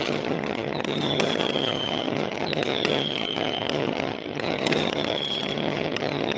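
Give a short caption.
Many fireworks going off at once across a city: a dense, unbroken crackle of bangs and pops.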